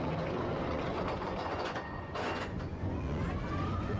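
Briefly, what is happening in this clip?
Expedition Everest steel roller coaster train running fast along its track.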